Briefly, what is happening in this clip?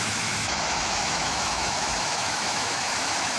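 Water jets of a large city fountain splashing into the basin: a steady rushing hiss.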